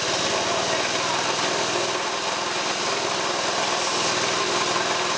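Small single-cylinder Honda petrol engine running steadily under heavy load, governor wide open, belt-driving a wobble-plate car air-conditioning compressor that adds a rough, rasping grind.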